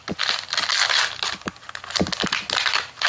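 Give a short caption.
A Pokémon booster pack's foil wrapper being torn open and crumpled by hand.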